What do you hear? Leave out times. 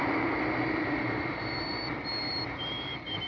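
Jet airliner engines running: a steady rush with a high whine, gradually getting quieter.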